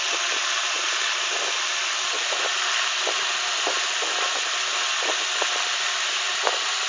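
Steady background hiss with faint, irregular snips of large scissors cutting cotton cloth.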